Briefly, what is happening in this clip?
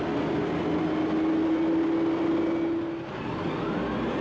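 Amrep Octo front loader on a White Xpeditor garbage truck lifting and dumping a commercial bin over the cab. The engine revs up to drive the hydraulics, and a steady whine rises and holds in several stretches.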